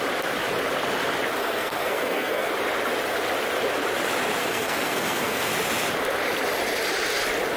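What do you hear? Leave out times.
Steady rush of moving water.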